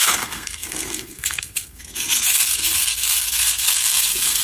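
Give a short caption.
A small plastic zip bag of diamond-painting drills crinkling and being opened, with scattered clicks.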